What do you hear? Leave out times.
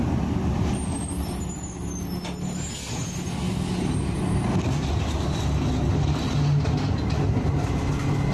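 A heavy diesel truck engine running steadily.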